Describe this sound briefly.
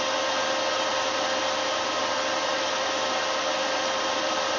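Homemade induction heater built from a welding inverter, running under load with an iron crucible in its coil: a steady fan-like whir with a steady hum-tone through it.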